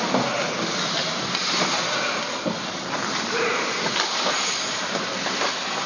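Ice hockey rink sounds: a steady scraping wash of skates on the ice, broken by scattered sharp clicks and knocks of sticks and puck.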